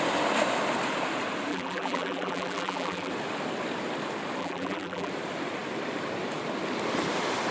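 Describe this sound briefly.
Baltic Sea surf breaking and washing over shoreline rocks.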